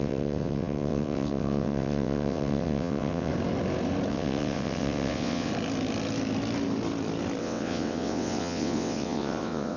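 Small 6–7 horsepower racing ketinting (longtail boat) engine running flat out as the boat speeds over the water, a steady unbroken drone, with the hiss of spray growing louder about eight to nine seconds in.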